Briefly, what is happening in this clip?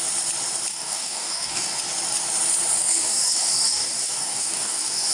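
Belt grinder running a 1-inch leather stropping belt backwards, with the steady hiss of a knife edge rubbing against the leather to strop off the burr.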